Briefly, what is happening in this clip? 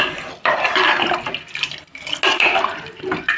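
Plastic spoon stirring rice, vegetables and water in a pressure cooker: a series of sharp knocks and scrapes against the pot, about half a dozen, with water sloshing between them.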